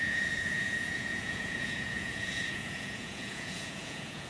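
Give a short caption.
F-16 Fighting Falcon jet engines running at taxi power, a steady high whine.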